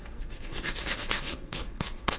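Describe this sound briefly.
White hand nail file rasping back and forth across the fingernail tips, filing the free edge into a sharper, pointed almond shape. The strokes come in short quick runs with brief pauses between them.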